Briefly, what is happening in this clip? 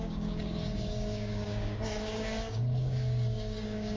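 Sports car engine running hard at high revs, heard from inside the cabin, holding a steady pitch.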